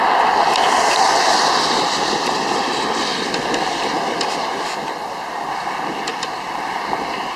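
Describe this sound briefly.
Freight train passing at a distance, a steady noisy wash.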